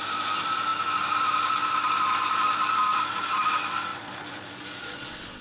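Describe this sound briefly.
Woodworking machines at work.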